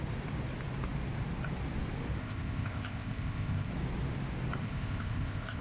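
Knife shaving wood off a hazel stick: faint, scattered small scrapes and ticks, with one louder scrape about five and a half seconds in.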